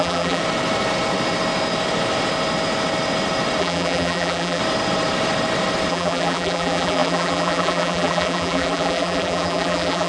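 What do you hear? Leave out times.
Helicopter engine and rotor noise heard from inside the cabin in steady flight: an even, unbroken din with a steady high whine over it.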